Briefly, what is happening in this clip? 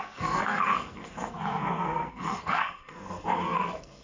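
Six-week-old mastiff-type puppies growling, with some barks, as they play-fight.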